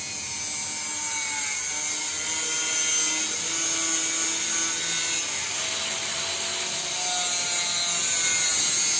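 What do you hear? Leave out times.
A handheld angle grinder with an abrasive cut-off disc cutting a metal plate. It gives a loud, harsh grinding hiss, and its motor whine dips and recovers over and over as the disc bites into the metal.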